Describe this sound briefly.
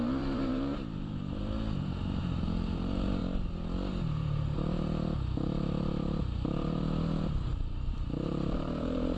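Husqvarna dirt bike's engine under way, its pitch rising and falling again and again as the throttle is worked through the ride.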